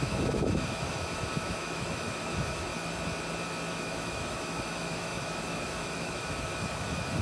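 Outdoor air-conditioner condenser unit running steadily, its fan and compressor making a constant hum with several fixed tones. A brief low rumble rises over it about half a second in.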